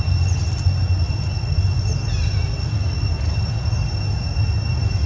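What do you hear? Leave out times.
Outdoor ambience: a steady high insect drone held on two pitches, with short bird chirps scattered throughout, over a low steady rumble.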